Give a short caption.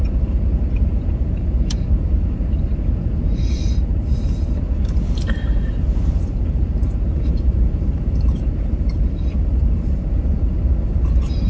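Vehicle engine idling, heard from inside the cab as a steady low rumble, with a few faint clicks and rustles.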